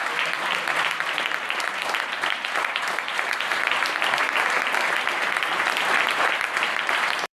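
Audience applauding: many hands clapping in a dense, steady patter that cuts off suddenly near the end.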